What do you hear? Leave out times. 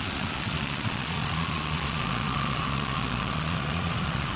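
Outdoor ambience picked up by a phone microphone: a steady low rumble and hiss, with a few brief faint chirps.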